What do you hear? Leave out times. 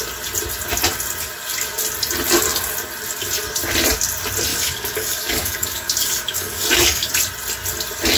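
Tap water running into a bathroom sink, with scattered splashes and knocks as the face is rinsed after a straight-razor shave.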